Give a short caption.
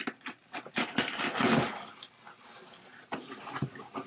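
Cardboard shipping box being handled and opened by hand: irregular rustling, scraping and tearing of cardboard with scattered sharp knocks.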